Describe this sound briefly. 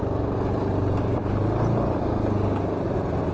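Motorcycle engine running at low speed as the bike rides along, over a steady rumble of rolling and wind noise on the bike-mounted microphone.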